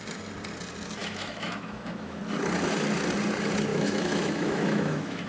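Drill press running with its bit boring into a thick laminated plywood block, over a steady motor hum. The cutting gets louder about two and a half seconds in and eases off shortly before the end.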